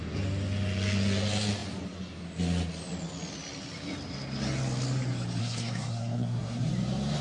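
A Dakar rally truck's big diesel engine running hard as the truck passes at speed, its note shifting in steps a few times. A high whistle falls in pitch about two and a half seconds in.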